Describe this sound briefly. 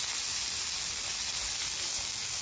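Chicken breasts sizzling steadily in oil on a hot flat-top griddle, with a few short scrapes of a steel spatula as the pieces are flipped.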